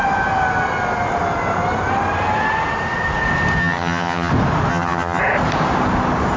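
Fire engine siren wailing, a slow rising and falling tone that stops abruptly about three and a half seconds in, over a low rumble. A short sharp noise follows near the end.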